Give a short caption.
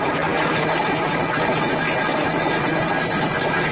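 Water running steadily in a small washroom.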